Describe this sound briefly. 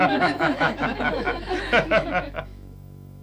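Several people laughing and chuckling together in quick repeated bursts.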